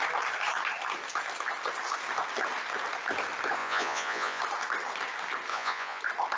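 Audience applauding: many hands clapping together, the applause dying away near the end.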